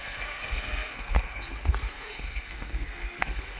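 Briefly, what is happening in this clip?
Go-kart motor heard from onboard, its whine rising in pitch as the kart accelerates out of each corner and dropping off again, several times over. Underneath runs a heavy low rumble, with a few short knocks.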